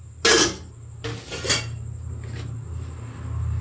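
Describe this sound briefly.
Stainless steel bowls and utensils clinking.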